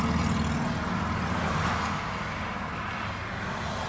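A truck's engine and road noise heard from inside the cab while driving. The engine note is loud at first and eases off after about two seconds.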